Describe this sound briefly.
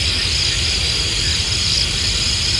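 Night chorus of crickets and other insects, a steady layered high-pitched trilling.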